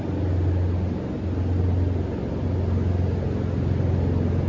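Stainless steel powder mixer of a snack-extrusion line running, its motor giving a steady low hum.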